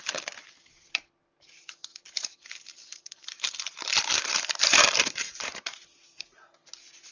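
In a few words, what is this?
card pack wrapper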